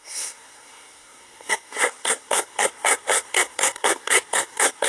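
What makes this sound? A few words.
knife scraping wood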